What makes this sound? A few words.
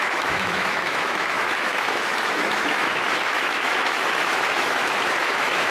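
audience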